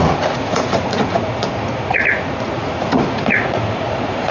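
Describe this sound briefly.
A baby's hands slapping and tapping the keys and trackpad of a white Apple laptop: irregular clicks and taps.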